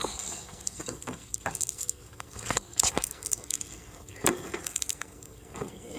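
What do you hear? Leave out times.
Irregular clicks, taps and rustles close to the microphone, the handling noise of a phone jostled against a baby's skin and hands.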